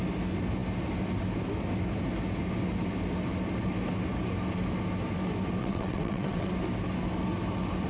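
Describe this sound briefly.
Steady engine and airflow noise of an airliner on its landing approach, heard inside the passenger cabin: an even rush with a low hum underneath.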